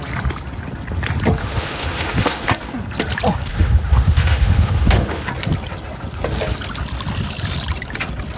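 Shallow muddy water splashing and sloshing as a plastic mesh basket is scooped through it and lifted, water running out through the mesh, with a few short knocks and a low rumble.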